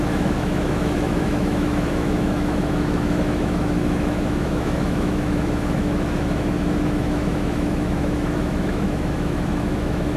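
Sailboat's engine running steadily under way, a constant drone with a steady hum.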